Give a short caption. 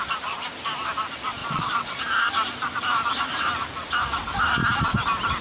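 A flock of geese honking, many overlapping calls in a continuous chatter.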